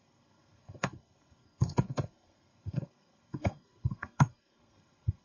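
Keystrokes on a computer keyboard: scattered single key clicks, with a quick run of several keys about two seconds in.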